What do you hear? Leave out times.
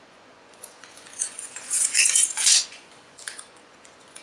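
Hand-tool work at a bench: sharp clicks and snips with scratchy scraping between them.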